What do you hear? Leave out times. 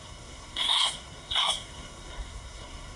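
A frog's distress cries, four short screams with a bending pitch.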